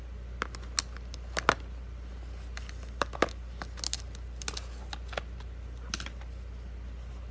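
Irregular light clicks and taps of plastic gel pens and their caps being handled during colouring, about a dozen over several seconds, over a steady low hum.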